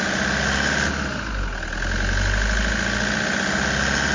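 Turbodiesel engine idling with a steady high-pitched whistle from its turbocharger over the low engine rumble. A turbo that whistles even at low revs is a sign that it has a problem.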